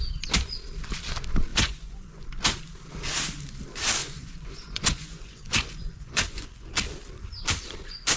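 A grass slasher, a long-handled hooked cutting blade, swung repeatedly through tall grass: about ten sharp swishing cuts, roughly one a second, with a gap and two softer swishes in the middle.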